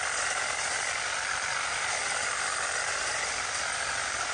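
Hedge trimmer running steadily at full speed, its blades cutting through ficus foliage.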